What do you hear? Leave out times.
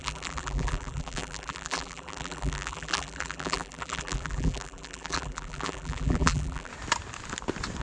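A hiker's footsteps on a dirt and paved trail, with trekking pole tips clicking against the ground in a steady run and occasional low thumps.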